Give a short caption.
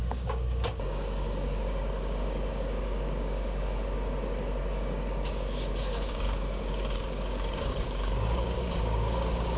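Heavy diesel engines running, first a JCB 3DX backhoe loader working its digging arm with a steady low drone and several sharp knocks.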